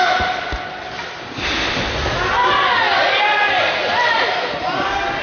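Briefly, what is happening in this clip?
Ice hockey rink ambience: voices of spectators and players echoing in the arena, with scattered thuds and slams from play on the ice.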